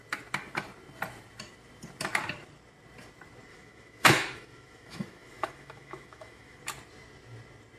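Scattered clicks and light knocks of an electric rice cooker's power cord and plug being handled and plugged in, with one loud sharp click about four seconds in.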